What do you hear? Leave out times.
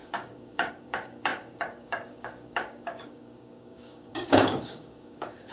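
Chef's knife chopping black summer truffles on a wooden cutting board.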